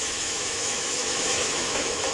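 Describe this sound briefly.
Steady low hiss of room tone.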